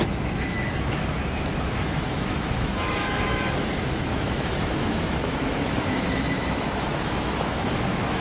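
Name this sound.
road traffic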